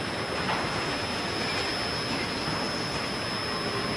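Diesel-hauled freight train pulling slowly away on its departure: a steady, even rumble of the rolling train.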